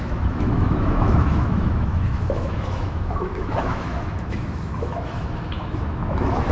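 Water trickling and splashing with small drips, over a steady low rumble.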